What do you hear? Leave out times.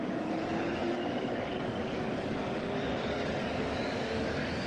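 SNCB class 51 diesel-electric locomotive running close by.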